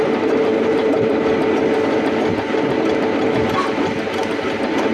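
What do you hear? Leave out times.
Singer C5605 computerized sewing machine running steadily, stitching a wide zigzag through fabric, with an even mechanical hum.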